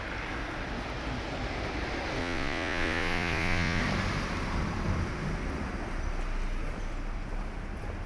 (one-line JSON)
{"title": "Ascolto il tuo cuore, città. I listen to your heart, city. Several chapters **SCROLL DOWN FOR ALL RECORDINGS** - It’s seven o’clock with bells on Wednesday in the time of COVID19 Soundwalk", "date": "2020-04-15 18:53:00", "description": "\"It’s seven o’clock with bells on Wednesday in the time of COVID19\" Soundwalk\nChapter XLVI of Ascolto il tuo cuore, città. I listen to your heart, city\nWednesday April 15th 2020. San Salvario district Turin, walking to Corso Vittorio Emanuele II and back, thirty six days after emergency disposition due to the epidemic of COVID19.\nStart at 6:53 p.m. end at 7:21 p.m. duration of recording 28’09”\nThe entire path is associated with a synchronized GPS track recorded in the (kmz, kml, gpx) files downloadable here:", "latitude": "45.06", "longitude": "7.69", "altitude": "239", "timezone": "Europe/Rome"}